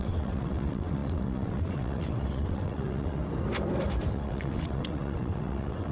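A spoon cutting through soft sponge cake and tapping against the plate: a few faint clicks, the loudest nearly four seconds in.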